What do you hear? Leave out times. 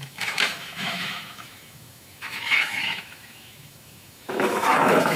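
Small plastic action-figure accessories handled and moved about on a wooden tabletop.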